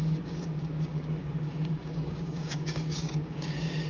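1993 Leaf baseball cards handled in a stack, the top card slid off to reveal the next: faint card rustles and a few soft flicks, mostly in the second half, over a steady low hum.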